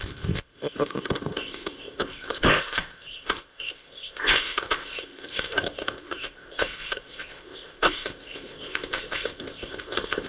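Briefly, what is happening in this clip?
Wires and plastic connectors being handled and tucked into place: irregular rustling and crinkling with scattered small clicks, no steady sound.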